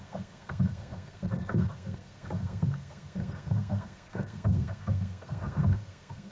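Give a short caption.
Small waves slapping against the plastic hull of a sit-on-top kayak, heard as irregular low thumps and knocks.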